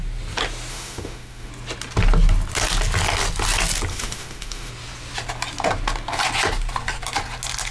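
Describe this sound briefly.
Clear plastic shrink-wrap being torn off trading card boxes in many short, quick rips, with cardboard boxes rubbing and being handled.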